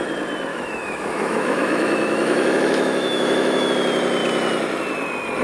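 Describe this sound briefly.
Radio-controlled scale models at work. First comes a scale MAZ-537 8x8 truck's drive running.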